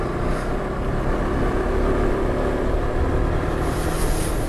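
KTM RC 200's single-cylinder engine running steadily as the motorcycle rides along, with wind rumbling on the rider's microphone.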